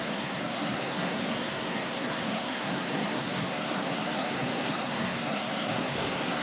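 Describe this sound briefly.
Steady rushing of a large waterfall in flood, a heavy volume of muddy water pouring over a rock ledge into a gorge.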